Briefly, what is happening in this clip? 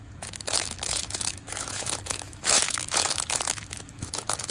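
Clear plastic bags crinkling in quick, irregular crackles as the mini squishy toys sealed inside them are picked up and handled.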